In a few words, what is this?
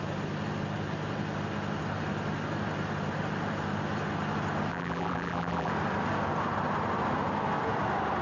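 road traffic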